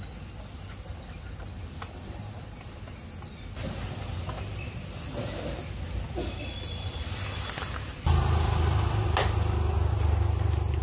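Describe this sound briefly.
Insects calling in one steady, high, unbroken tone, with a low rumble underneath and a few sharp clicks.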